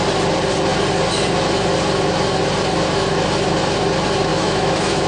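Steady drone of a motor running at a constant speed, an even low hum with no changes.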